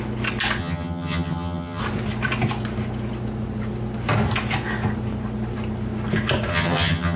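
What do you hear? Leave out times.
A dog eating from a plastic slow-feeder bowl: irregular clattering and clicking as the food and its muzzle knock against the bowl's ridges, over a steady low hum.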